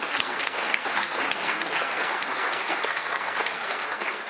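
Auditorium audience applauding steadily.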